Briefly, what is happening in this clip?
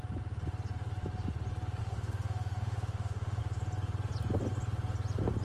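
Motorcycle engine running steadily as the bike is ridden along at a constant pace.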